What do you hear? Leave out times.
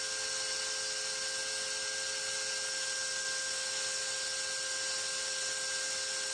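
Brushless outrunner motor spinning an 8x6 three-blade propeller at steady throttle on a thrust stand.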